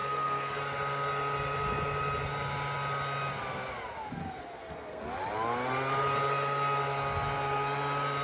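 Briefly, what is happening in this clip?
A motor-driven machine drones steadily with several held tones.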